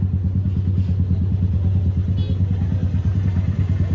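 A motorcycle engine idling steadily, with a brief high metallic clink about two and a half seconds in.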